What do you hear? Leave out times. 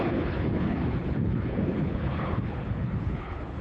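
Airbus A320neo's twin turbofan engines at take-off thrust as the airliner accelerates down the runway and lifts off.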